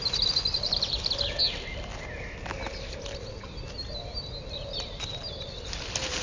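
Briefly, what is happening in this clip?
Dry leaves, pine needles and twigs rustling and crackling as a hand rummages through forest-floor litter, with small birds chirping now and then in the background.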